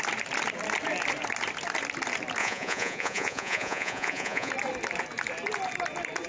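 A seated crowd applauding, dense clapping mixed with voices, that thins out and gets quieter near the end.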